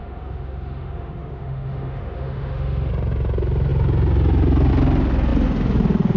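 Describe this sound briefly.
Super Puma Cougar helicopter flying past.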